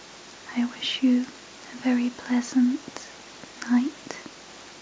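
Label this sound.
voice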